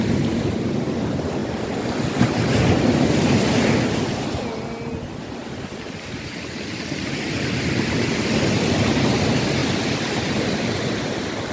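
Sea surf breaking and washing up a shingle beach, swelling twice and easing in between, with wind buffeting the microphone.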